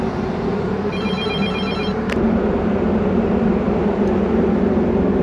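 Telephone ringing: one burst of rapidly pulsing ring tones about a second in, lasting about a second, over a steady machinery hum in the ship's engine room. A short click follows just after the ring.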